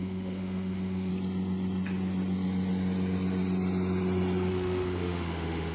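A motorboat engine running as the boat passes: a steady hum that grows louder to about four or four and a half seconds in, then drops a little in pitch and fades.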